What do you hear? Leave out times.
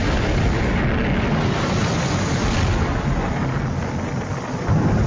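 Titan I missile exploding on the launch pad.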